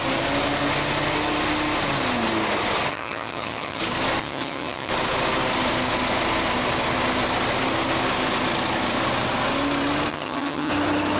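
Forklift engine running under load while it sets a heavy load into a container. Its note drops about two and a half seconds in and rises again near the end.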